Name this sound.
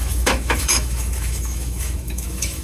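ceramic cup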